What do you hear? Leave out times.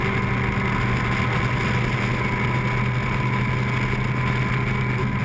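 Engine of an open-cockpit vintage sports racing car running hard at speed, heard from on board.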